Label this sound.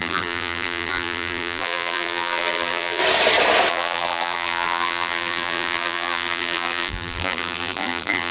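pouring water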